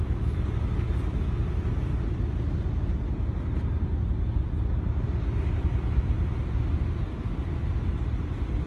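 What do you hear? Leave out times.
Wind buffeting the microphone on an exposed hilltop: a steady, low, fluttering rumble.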